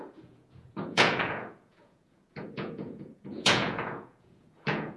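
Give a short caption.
Table football (foosball) in play: the hard ball struck by the rod figures and knocking off the table walls, with the rods clacking. It comes as a string of sharp, irregularly spaced knocks.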